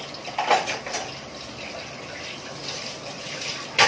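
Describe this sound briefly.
Pork adobo and potatoes simmering in pans on the stove.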